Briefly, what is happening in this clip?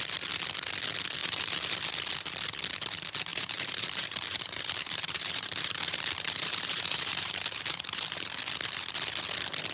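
Black Cat Tropical Thunder firework fountain spraying sparks with a dense, rapid crackle of small pops over a hiss.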